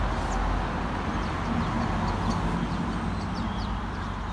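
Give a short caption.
Outdoor ambience.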